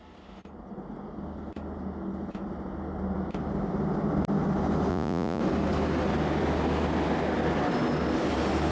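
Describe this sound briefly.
ALCO diesel locomotive hauling a passenger train past at speed.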